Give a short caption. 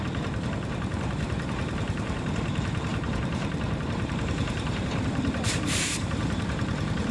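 Diesel locomotive engine running steadily under light load as it hauls a train of old freight wagons at walking pace.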